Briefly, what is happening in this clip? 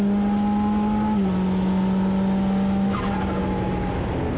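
Saker RAPX race car engine heard from inside the cockpit at racing pace. Its note climbs through the gears.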